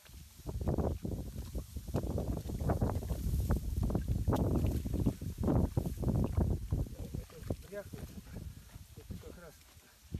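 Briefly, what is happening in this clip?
Shovel digging, scraping and slapping wet mud and clay in uneven strokes.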